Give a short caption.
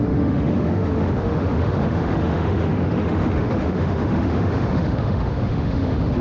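Suzuki sport motorcycle engine at speed, heard from onboard over a steady rush of wind.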